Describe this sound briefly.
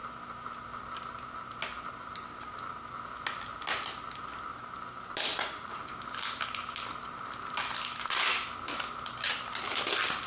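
Cellophane shrink wrap being torn and peeled off a plastic CD jewel case: bursts of sharp crackling and crinkling, with clicks from the hard plastic case being handled. A steady faint hum runs underneath.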